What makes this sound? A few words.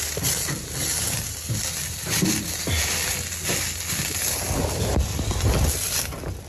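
fabric rustling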